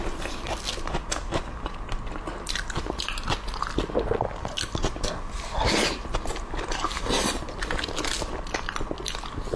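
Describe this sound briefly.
Close-miked biting and chewing of sauced pig skin: irregular clicks, crunches and wet mouth sounds as it is bitten off and chewed.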